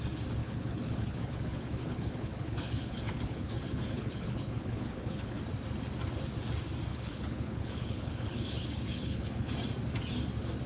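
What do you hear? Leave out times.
Diesel locomotive running along the line, heard close from the side: a steady, loud low engine drone with the rumble of wheels on the rails.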